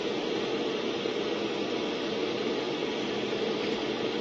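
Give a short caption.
Dell PowerEdge T420 server's cooling fans running, a low steady whir.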